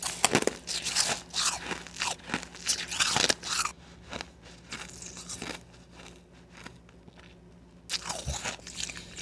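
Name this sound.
ice chewing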